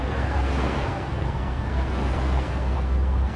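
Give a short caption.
Small waves washing up on a sandy shore, surging and easing a few times, over a steady low rumble of wind on the microphone.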